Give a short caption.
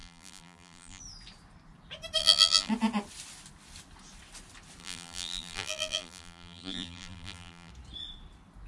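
Young goats bleating in their pen. Several separate bleats.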